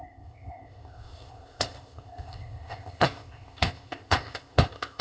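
Football being kicked and bouncing on a concrete driveway: one sharp thud about one and a half seconds in, then a quick, irregular run of about six thuds in the last two seconds.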